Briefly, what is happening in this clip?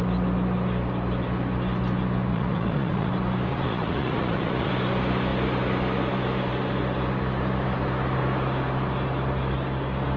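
Steady engine drone and tyre and road noise inside the cabin of a diesel vehicle cruising at highway speed. The engine's low hum shifts in pitch a couple of times.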